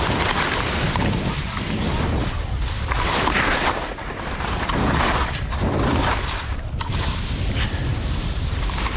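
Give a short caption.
Wind buffeting the microphone of a moving skier's camera.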